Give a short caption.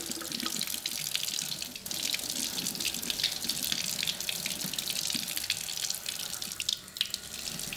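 A few sharp clicks and knocks.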